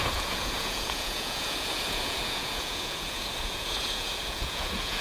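Surf washing over shore rocks, a steady hiss of moving water.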